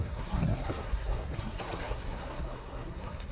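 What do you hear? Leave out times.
Wind buffeting the microphone in irregular gusts over the rush and splash of water along a small sailing yacht's hull while under sail.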